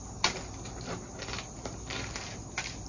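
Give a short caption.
Someone eating a hot, crusty French bread pizza: scattered small mouth and bread noises.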